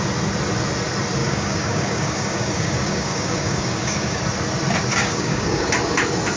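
Chicken fried rice cooking in a wok over a gas burner, with a steady hiss. The metal spatula clanks sharply against the wok several times in the last three seconds.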